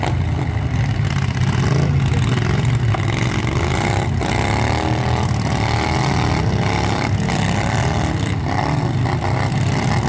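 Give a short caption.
Several modified racing lawn mower engines running hard together, their overlapping pitches rising and falling again and again as the mowers accelerate and back off.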